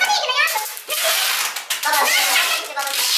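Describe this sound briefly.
Overlapping voices of several people talking at once, with the crackling rip of duct tape being pulled off the roll as someone is wrapped to a chair.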